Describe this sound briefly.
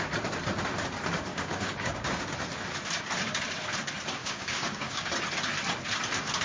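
Hailstones from a violent monsoon storm pelting a gravel yard.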